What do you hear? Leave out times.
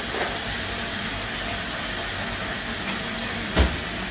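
Pan of gilbaka fish pieces cooking on a gas stove: a steady sizzling hiss.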